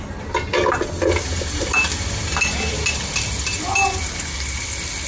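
Chopped onion and garlic tipped into a pot of hot oil and scraped out of a bowl with a knife. A series of sharp clinks of the blade against the bowl, some of them ringing briefly, comes between about a half and four seconds in, over a light sizzle of the oil.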